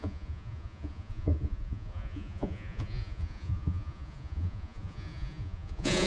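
Light knocks and handling sounds of hands working on a plywood hull. About five and a half seconds in, a loud, steady motor-driven power tool starts running.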